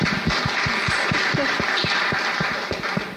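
Audience applauding, a dense patter of clapping with some close, sharper claps, fading out near the end.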